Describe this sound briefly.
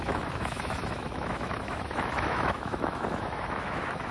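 Heavy wind buffeting a phone microphone over the sea, with water rushing and splashing alongside a fishing boat's hull. The noise swells louder several times.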